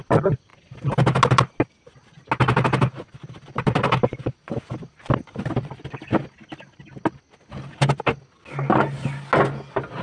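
Irregular wooden knocks, thuds and clatter as timber pieces of a chair frame are handled and fitted together on a wooden workbench.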